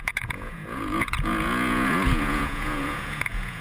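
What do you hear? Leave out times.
2013 Honda CRF250R's four-stroke single-cylinder engine revving up and down as it is ridden hard around a motocross track, its pitch rising and falling over and over, heard from a helmet-mounted camera. Frequent sharp clicks and squeaks from the rider's helmet visor, which squeaks every time the bike hits a bump.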